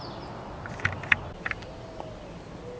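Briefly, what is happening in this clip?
Wild birds singing in a garden.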